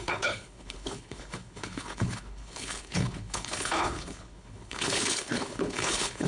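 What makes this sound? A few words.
slime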